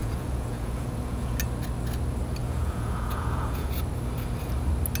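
A handful of light, sharp clicks and ticks from the plastic side handle and metal depth-stop rod of an unplugged impact drill as they are handled and adjusted, the sharpest about one and a half seconds in, with a brief soft rustle midway. A low steady hum lies beneath.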